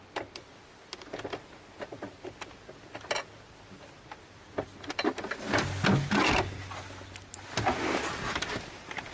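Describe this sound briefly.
A cable and plastic trim panels handled by hand: irregular clicks, scrapes and rustles.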